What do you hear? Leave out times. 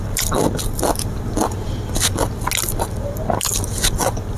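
A person eating at close range: irregular crunching, chewing and sharp mouth clicks, a few louder bites standing out.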